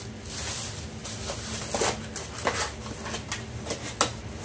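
Plastic bag and bubble wrap crinkling and rustling as parts are handled out of a box, with a few sharper crackles about one and a half, two and a half and three and a half seconds in, over a steady low hum.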